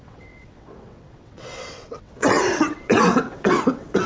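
A man coughing: a sharp breath in about one and a half seconds in, then three hard coughs in quick succession near the end.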